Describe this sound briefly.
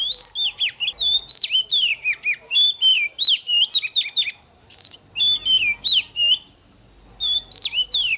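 Oriental magpie-robin singing: fast runs of varied whistled notes and sharp down-slurred chirps in bursts separated by short pauses, over a thin steady high tone.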